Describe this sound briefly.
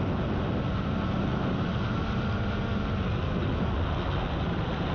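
Drone's electric motors and propellers running steadily in flight, heard from its onboard camera, their pitch shifting a little now and then as it manoeuvres.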